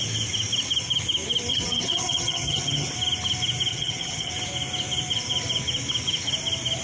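Insects chirping in a fast, even pulse over a continuous high-pitched insect hiss.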